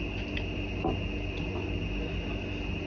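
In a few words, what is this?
food handling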